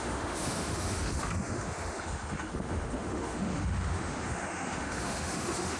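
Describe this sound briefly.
A boat under way at sea: wind buffeting the microphone over water rushing past the hull and the outboard motors running, a steady noise with no distinct events.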